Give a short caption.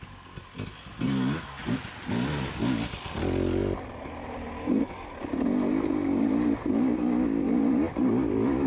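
2022 GasGas EC250 two-stroke dirt bike engine revving hard on a steep, rocky single-track climb, the throttle rising and falling in uneven surges.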